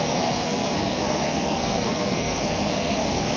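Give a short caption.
Wide industrial sheeter and cutter running through a roll, feeding and cutting sheets automatically. It makes a steady, loud mechanical noise.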